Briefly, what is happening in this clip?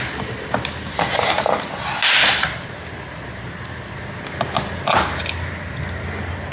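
Irregular light clicks and knocks, about a dozen scattered with pauses between them.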